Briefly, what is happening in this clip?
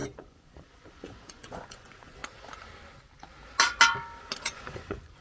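Irregular light clicks and taps.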